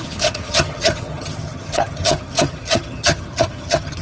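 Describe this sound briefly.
Cleaver chopping green onions on a thick round wooden chopping board.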